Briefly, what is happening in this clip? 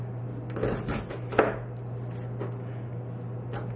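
Kitchen knife slicing cabbage finely on a plastic cutting board: irregular strokes of the blade crunching through the leaves and tapping the board, in short runs with pauses.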